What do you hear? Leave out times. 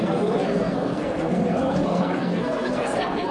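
Several people talking at once: an indistinct babble of overlapping conversation.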